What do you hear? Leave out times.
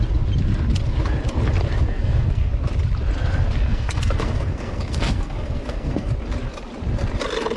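Wind buffeting the microphone of a camera carried on a mountain-bike ride, with scattered clicks and rattles from the bike over the trail.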